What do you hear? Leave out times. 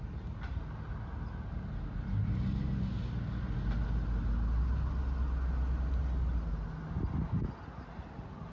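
Low vehicle engine and road rumble heard from inside a car inching forward in slow traffic.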